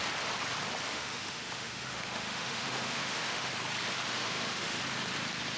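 Small waves washing onto a sandy beach: a steady rush of surf that swells about three and a half seconds in, with a faint low hum underneath.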